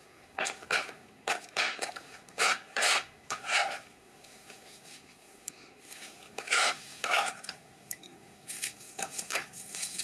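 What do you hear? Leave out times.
Knife chopping on a cutting board in irregular runs of quick strokes, with short pauses between runs.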